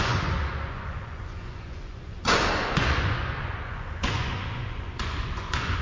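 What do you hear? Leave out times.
A basketball bouncing on a hard court.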